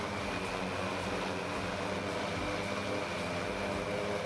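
Four brushless electric motors and propellers of a quadrotor biplane drone spinning steadily as it lifts off the ground: an even hum with a thin high whine on top.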